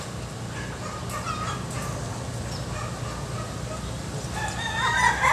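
A rooster crowing, loudest from about four and a half seconds in, with fainter calls earlier, over a steady low hum.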